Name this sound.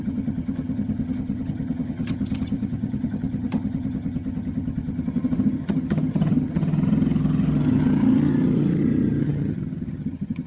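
ATV engine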